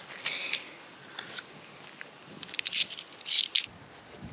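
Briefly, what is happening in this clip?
Metallic clicks, light rattles and sharp clacks of a Tokarev pistol's steel parts being handled.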